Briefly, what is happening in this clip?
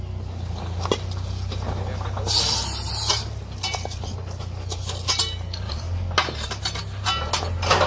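Metal hoe blades chopping and scraping into dirt, stones and broken brick, making repeated clinks and scrapes.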